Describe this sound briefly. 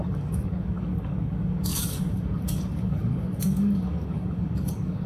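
Forks and a knife clicking and scraping against plates while two people eat.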